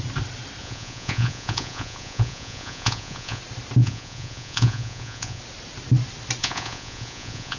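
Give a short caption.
Hand tool picking and scraping hardened, darkened tan glue off the circuit board of a Bestec computer power supply: scattered clicks and short scratches.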